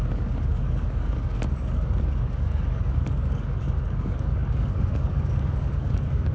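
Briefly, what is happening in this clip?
Steady low rumble of road traffic or a running motor vehicle, even in level throughout.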